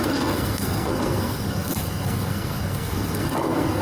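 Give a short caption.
Electric vehicle winch running steadily, reeling in its line through a snatch block to drag a fallen tree off the trail, with a few clicks.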